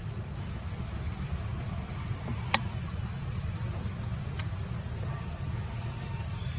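Steady high-pitched insect chorus of crickets or cicadas, with a low rumble underneath. A single sharp click about three seconds in, and a fainter one a couple of seconds later.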